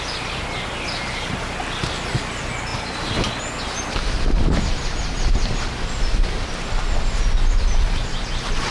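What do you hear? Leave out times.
Outdoor ambience with birds chirping in many short, high calls.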